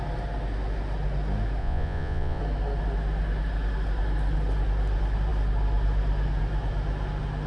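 Steady low rumble of idling diesel trains, swelling a little and dropping away abruptly near the end.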